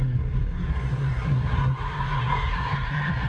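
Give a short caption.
Volvo 855 race car at speed on track, heard from inside the cabin: a steady loud engine drone mixed with road and wind noise. A wavering higher whine comes and goes through the corners.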